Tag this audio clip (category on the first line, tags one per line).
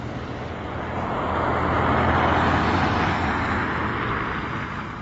Sound effects > Vehicles
car
engine
vehicle